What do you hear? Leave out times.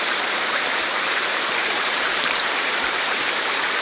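Shallow, rocky stream running over stones: a steady rush of water.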